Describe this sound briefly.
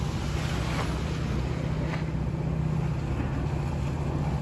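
Toyota Hilux pickup engines pulling hard up a very steep grade.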